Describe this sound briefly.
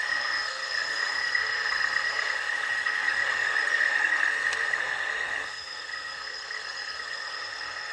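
Hydraulic pump of an RC hydraulic backhoe loader (LESU Volvo BL71 model) whining steadily, growing louder and easing off in long stretches as the backhoe arm is worked through its dig, with a few dull knocks.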